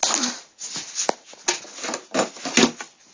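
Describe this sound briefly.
Rustling, scraping and sharp plastic clicks of toy dollhouse furniture being handled close to the microphone.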